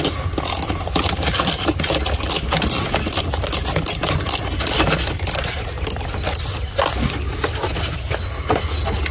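Socket ratchet clicking in short runs as the air cleaner box's mounting bolt is undone, with scattered metal and plastic clicks and taps from handling the fittings, over a low steady hum.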